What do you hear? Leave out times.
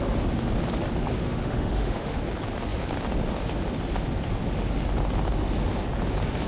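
Wind buffeting an action camera's microphone.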